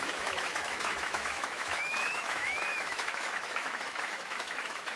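Audience applauding, with two short whistles about two to three seconds in.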